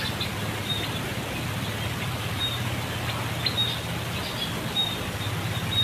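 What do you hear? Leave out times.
Forest ambience.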